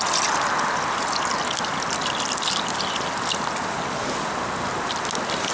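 Water poured in a steady stream into an aluminium camping pot of chopped potatoes, with a few faint crackles from the wood fire beneath.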